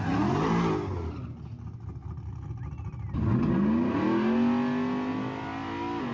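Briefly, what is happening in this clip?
Car engines revving hard in repeated blips, the pitch climbing and dropping several times.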